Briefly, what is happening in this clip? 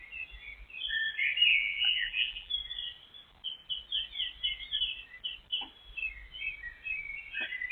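Songbirds singing, many short high chirps and trills overlapping almost without a break.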